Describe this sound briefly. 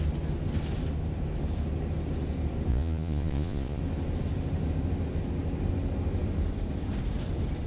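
Transdev Keighley bus 1808's engine and drivetrain running as the bus drives along, heard from inside the passenger saloon. The engine note rises and falls, with a few sharp knocks and rattles from the body.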